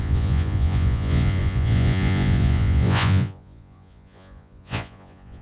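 Small motorcycle engine running and revving as it rides over loose river stones. About three seconds in a swoosh transition cuts it off, leaving quiet outdoor ambience with a faint snap.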